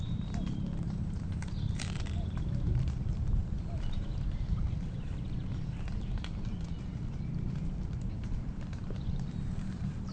Millemont, France - Storm in forest, thousand of baby frogs around us
Recording around a lake during a storm. We observed during the recording thousand of baby frog around us.
made by Martiño y Madeleine
28 mai 2018 14h34
recorded with PCM D-100